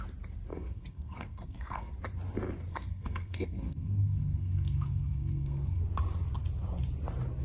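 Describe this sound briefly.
Lumps of chalk being bitten and chewed, with dense, irregular crunching and crackling as the chunks break between the teeth, over a low steady hum.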